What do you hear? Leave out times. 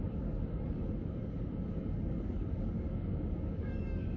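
Steady low cabin noise of a jet airliner in flight, from its engines and the airflow over the fuselage.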